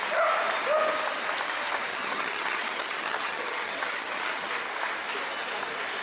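Large crowd applauding outdoors, with a couple of voices calling out about half a second and a second in; the clapping then slowly dies down.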